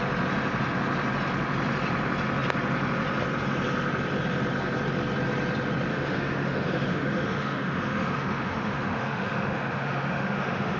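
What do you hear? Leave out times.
Verti-Quake deep-tine decompaction machine running steadily as it works across turf, with the drive's engine giving a fast, even pulsing.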